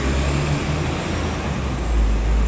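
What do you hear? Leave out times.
City traffic noise with a vehicle engine's low rumble, slowly fading.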